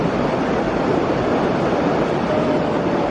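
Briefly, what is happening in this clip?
Hot spring water rushing down rock cascades into a pool: a loud, steady rush of falling water.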